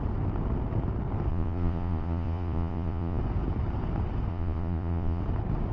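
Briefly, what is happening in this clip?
Wind rushing over the rider's microphone, over the engine and road noise of a KTM 390 Adventure single-cylinder motorcycle cruising at a steady speed.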